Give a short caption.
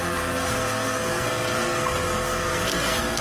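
Battery-powered fan of a wood-gas camp stove humming steadily as it blows air into the fire, with a few faint crackles from the burning sticks.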